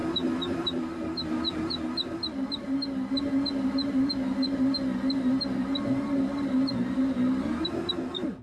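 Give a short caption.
Cordless drill-driver boring into the wooden rim of an oud, likely for the pickup's output jack.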